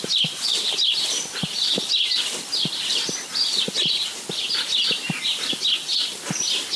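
Birds singing, with a steady run of short, high, falling chirps, several a second, and faint scattered soft knocks underneath.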